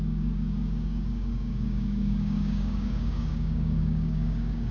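City street traffic noise: a steady low hum with a general rush that swells slightly about three seconds in.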